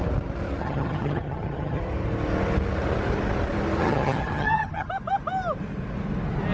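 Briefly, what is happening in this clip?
2014 Dodge Challenger R/T's 5.7 HEMI V8 heard from inside the cabin.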